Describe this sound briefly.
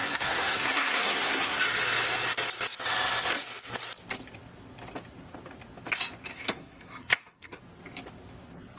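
Mini lathe drilling a 5/8-inch hole through mild steel with a twist drill in the tailstock chuck: the lathe motor hums.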